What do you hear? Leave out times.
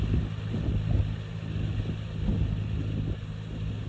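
Kubota tractor engine running steadily under load while it harrows the field, a low hum that slowly grows fainter as the tractor moves away.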